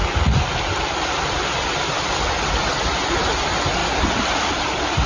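Mountain creek rushing steadily over bedrock cascades, with brief low rumbles about half a second in and again about five seconds in.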